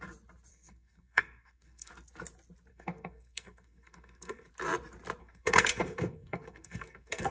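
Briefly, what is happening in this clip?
Plastic wiring-harness connectors and wires being handled and pushed onto a refrigerator control board: irregular small clicks and rattles.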